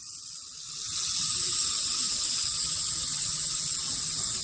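Quantum Escalade baitcasting reel's spool spinning in free-spool mode on new Boca bearings: a steady, high whir that builds about a second in and then holds, easing off only slightly.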